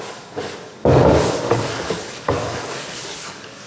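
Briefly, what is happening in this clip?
A wooden beam being handled and swung around: several knocks and thumps of wood.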